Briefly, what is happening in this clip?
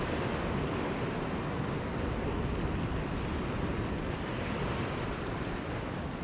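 Sea surf washing and breaking against a rocky shore, with wind buffeting the microphone.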